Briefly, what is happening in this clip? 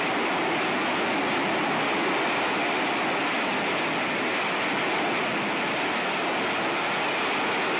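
Steady jet engine roar with a rushing hiss, even in level and unbroken throughout.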